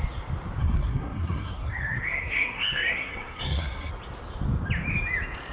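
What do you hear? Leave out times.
Small birds chirping and calling, many short high chirps overlapping one another.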